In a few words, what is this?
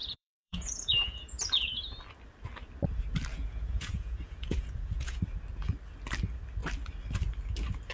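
bird and footsteps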